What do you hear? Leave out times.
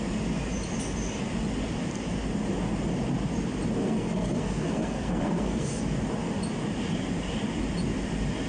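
Metro train of the 81-765/766/767 "Moskva" type running at speed through a tunnel, heard from inside the car: a steady rumble of wheels on rails and running gear.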